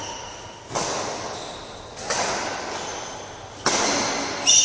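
Badminton rackets striking a shuttlecock in a fast doubles rally: four sharp hits about a second apart, each echoing in a large hall.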